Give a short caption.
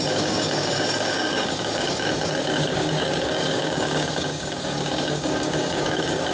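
Metal-cutting circular cold saw running and cutting through a metal bar clamped in its vise: a steady whine of several tones over a dense grinding noise.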